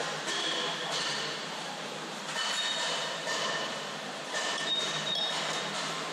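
Hammer blows on a steel drift held against a motorcycle's steering stem, working its steering-head bearing race: several spaced, sharp metallic clinks, each with a brief high ring.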